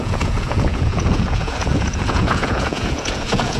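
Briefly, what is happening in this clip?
Wind buffeting the microphone while a mountain bike rides over a rocky trail, with a steady run of rattles and knocks from the tyres and frame striking stones.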